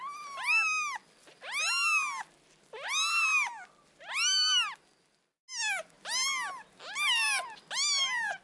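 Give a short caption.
Kitten mewing.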